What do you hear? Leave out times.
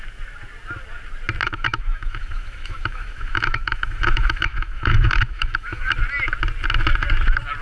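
Mountain bike rattling and knocking as it rides down a rough dirt trail, with a low rumble on the helmet camera's microphone.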